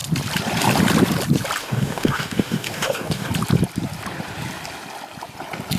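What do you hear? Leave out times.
Wind buffeting the microphone over gentle lapping and sloshing of shallow sea water at the beach edge, with scattered knocks.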